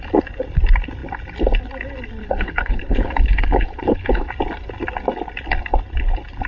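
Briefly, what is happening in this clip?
Muffled underwater sound picked up by a submerged action camera: uneven low thumps and gurgling water with many scattered clicks and crackles.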